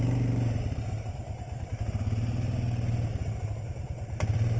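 Suzuki Vinson 500 ATV's single-cylinder engine revving in repeated surges about every two seconds as the stuck quad is driven to get free. A single sharp knock comes near the end.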